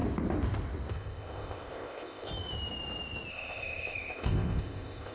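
Fireworks display: a few quick bangs, then a single whistle falling in pitch for about two seconds, ending in the loudest boom of the stretch, over a steady low rumble.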